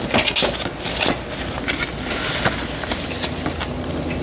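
Paper and card handling: a View-Master paper booklet being closed and stacked with its cardboard reel sleeve and a reel. Sharp rustles and taps crowd the first second or so, then fainter rustling follows.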